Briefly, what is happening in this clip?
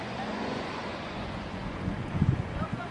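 A car driving past on an asphalt street, tyre and engine noise, with wind buffeting the microphone in gusts.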